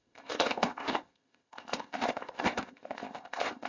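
Plastic makeup tubes and pencils clicking and clattering against each other and a clear acrylic drawer organizer as they are put in and arranged. The clicks come in two quick runs, with a short pause about one and a half seconds in.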